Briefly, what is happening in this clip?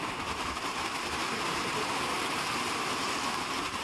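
Heavy rain falling steadily on the translucent roof panels of a covered patio.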